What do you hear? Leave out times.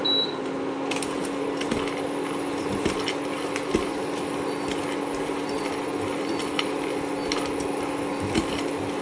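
Chopped cashews and almonds frying in a little ghee in a steel pan, stirred with a spatula: a soft steady sizzle with a few light scrapes and taps, over a steady low hum.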